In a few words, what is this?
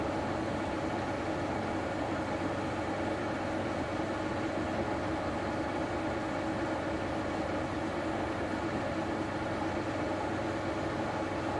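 lathe; milling machine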